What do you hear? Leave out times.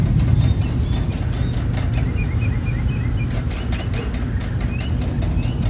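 Rabbit licking the steel sipper tube of a gravity-fed water bottle: a rapid, steady run of small metallic clicks as its tongue works the spout's ball valve, pausing briefly a few times, over a steady low hum.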